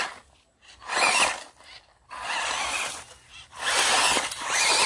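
Electric RC buggy's motor whining up in five short bursts of about half a second to a second each, the wheels spinning as the two-wheel-drive car struggles for grip in grass and sand.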